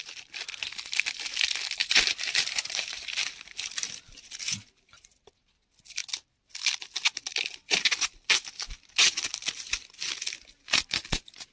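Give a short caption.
Plastic courier mailer bag crinkling and tearing as it is ripped open by hand, in fits and starts with short pauses.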